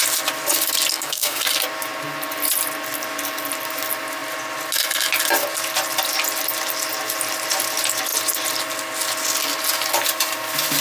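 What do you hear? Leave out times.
Water poured from a plastic bottle into a plastic basin of clothes, in two long pours.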